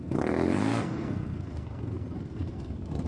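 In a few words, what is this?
RC car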